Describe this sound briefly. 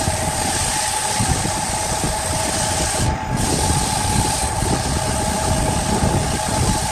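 A homemade belt-driven wood lathe running steadily, its electric motor humming, while sandpaper held by hand hisses against the spinning wooden dish. The hiss breaks off briefly now and then.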